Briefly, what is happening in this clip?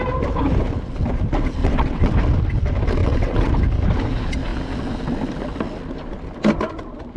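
Mountain bike descending a dirt trail: rattling clicks from the bike over the bumps.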